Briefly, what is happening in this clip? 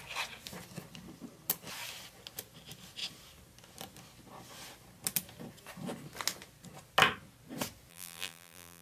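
Small neodymium magnetic balls clicking and snapping together as they are handled, with longer rasping rubs as the rows are rolled and pushed across a paper surface.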